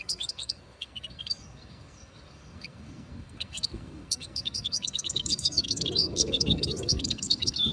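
European goldfinch singing: scattered twittering notes at first, then a dense, fast twittering run from about four seconds in that lasts some three seconds and is the loudest part.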